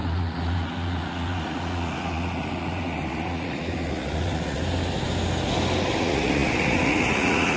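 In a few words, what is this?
diesel train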